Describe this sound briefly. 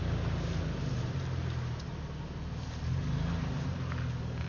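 Off-road SUV engine running at low revs, its pitch rising and falling as the throttle changes.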